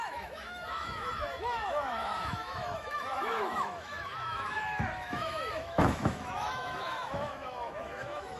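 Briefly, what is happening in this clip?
Wrestling crowd shouting and cheering throughout, many voices overlapping.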